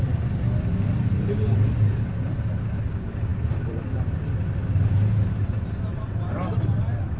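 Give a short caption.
Low steady engine hum of an idling vehicle, heard from inside it, with road traffic around.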